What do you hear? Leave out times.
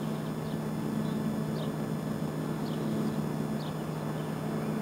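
Steady background noise in the camera's recording: a low hum with several high, evenly spaced whining tones above it, which the uploader calls a non-natural noise.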